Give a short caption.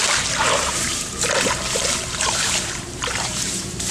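Irregular rustling and sloshing from hands working in grass and shallow water at a muddy pond's edge.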